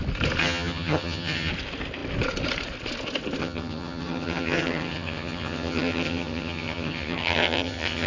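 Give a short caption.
Wind buffeting an action camera's microphone while a hardtail cross-country mountain bike rolls fast down a rocky gravel trail, with tyres on loose stones and the bike rattling and knocking over the rough ground.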